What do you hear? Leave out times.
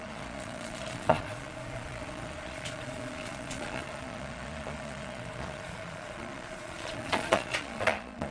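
Kitchen knife cutting through boiled pork and knocking on a wooden cutting board.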